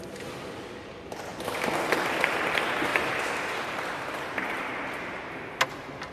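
Applause that swells about one and a half seconds in and dies away over the next few seconds. It is followed by a few sharp clicks of carrom pieces being struck near the end.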